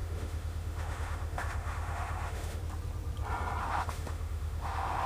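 Black pen tip scratching across paper in a few long strokes with short pauses, tracing a curved outline; the longest stroke starts about four and a half seconds in. A steady low hum runs underneath.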